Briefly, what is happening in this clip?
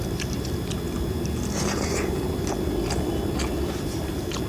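A man chewing a mouthful of rice eaten by hand, with biting and mouth sounds and many small, scattered clicks over a steady low background.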